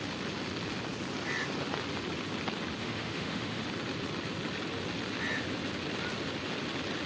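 Steady rain falling on river water and the wet bank: an even hiss, with a few faint short high chirps over it.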